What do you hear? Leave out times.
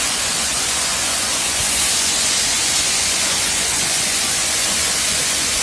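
Steady high hiss with no distinct events.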